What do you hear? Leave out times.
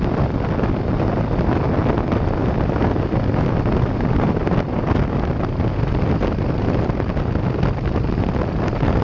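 Steady wind roar on a GoPro camera's microphone from a Harley-Davidson motorcycle riding at highway speed, with the bike's running noise buried underneath.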